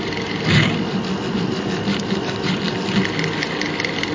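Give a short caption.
A fine steel setting tool working the gold around the small stones of a pavé ring, with small scrapes and clicks over a steady hum.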